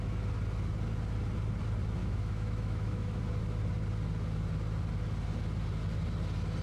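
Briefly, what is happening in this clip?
Steady engine and drivetrain drone heard from inside a moving vehicle's cabin, likely an airport apron bus.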